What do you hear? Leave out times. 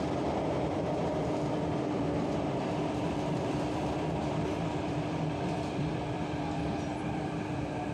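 Interior running noise of a Kawasaki/CRRC Qingdao Sifang CT251 metro train in a tunnel, slowing as it pulls into a station.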